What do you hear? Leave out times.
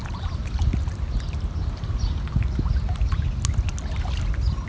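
Water splashing and slapping as a dense crowd of fish thrash at the surface to feed, with many small irregular splashes and pops, over a steady low rumble.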